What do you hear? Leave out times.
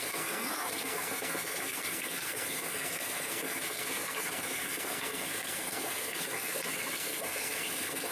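Steady rush of running water, with the wet squelching of soapy hands lathering a baby monkey's fur.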